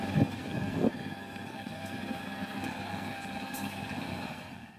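Diesel engine of a Kato SR250SP rough-terrain crane idling with a steady hum. Two short loud knocks come in the first second or so, and the sound fades out near the end.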